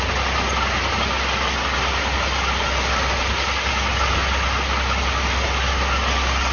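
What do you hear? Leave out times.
Heavy earthmoving machinery running: a steady engine noise with strong low-end energy that holds level throughout.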